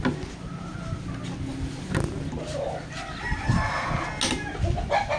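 A rooster crowing about three seconds in, with a few sharp clicks and knocks around it.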